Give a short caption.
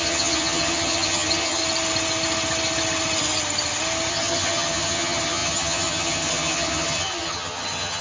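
Power drill boring out a metal hydraulic joystick adapter held in a vise, opening the hole up for tapping. After a few short starts.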